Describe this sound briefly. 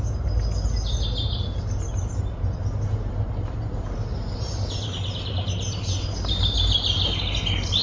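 Wild birds singing and calling.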